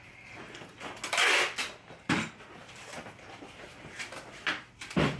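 Objects being rummaged through and handled on a work table: a few scattered knocks and thuds, with a brief louder rustle about a second in.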